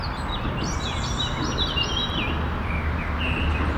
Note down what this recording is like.
DIN 90 -> AKG C414XLS -> SD USBpre2 -> Sony PCM D50